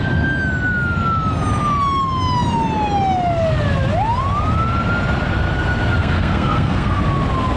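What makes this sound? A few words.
ambulance siren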